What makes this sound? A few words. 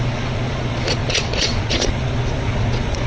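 clicks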